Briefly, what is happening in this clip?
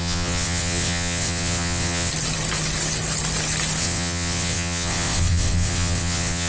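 Breaded fish frying in hot oil in a wok: a soft, steady hiss.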